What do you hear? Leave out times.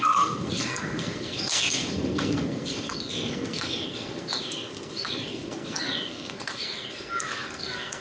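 White-cheeked barbet calling.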